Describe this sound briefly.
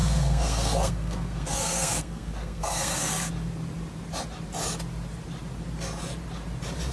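Felt-tip marker drawing on a paper pad.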